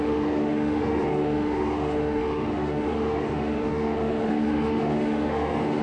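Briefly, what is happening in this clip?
PVD vacuum coating machine running during a coating run: a steady mechanical hum with several held tones, and a couple of faint ticks.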